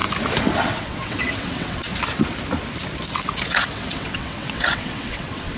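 Scattered crackles and snaps of leaves and stems in dense undergrowth, in a quiet forest. The loudest snap comes about two seconds in, then a cluster of crackling follows before it settles.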